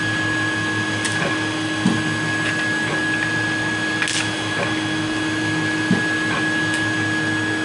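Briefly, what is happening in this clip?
Small metal lock parts (pins, springs and the brass plug of a pin-tumbler cylinder) clicking as they are handled and set down in a parts tray: a few scattered single clicks.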